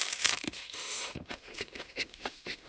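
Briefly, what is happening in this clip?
Crinkling plastic wrapper being torn off a convenience-store triangle kimbap.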